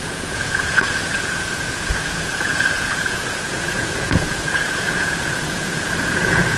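Steady outdoor hiss of wind and sea on the microphone, with a faint steady whine, broken by two sharp clicks about a second and about four seconds in.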